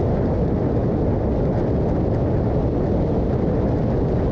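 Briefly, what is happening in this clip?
Motorcycle engine running steadily at highway speed, with wind rushing over the microphone.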